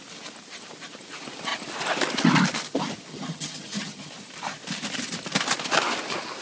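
Footsteps crunching through snow, an irregular run of crisp steps that grows loudest about two and a half seconds in and again near the end.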